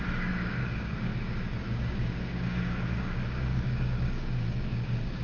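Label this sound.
car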